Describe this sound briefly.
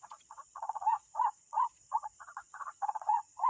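White-breasted waterhen (ruak-ruak) calling.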